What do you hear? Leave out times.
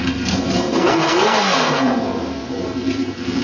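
1981 Yamaha XJ650 Maxim's air-cooled inline-four engine running steadily at idle.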